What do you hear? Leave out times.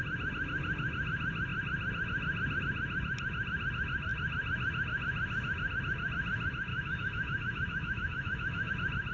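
Railway level-crossing warning bell ringing rapidly and without a break, the signal that a train is approaching the crossing. A low steady rumble lies underneath.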